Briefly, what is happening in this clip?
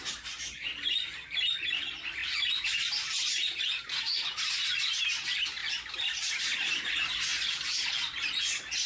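Budgerigar chicks begging to be fed: a dense, nearly continuous stream of high chirps and squawks.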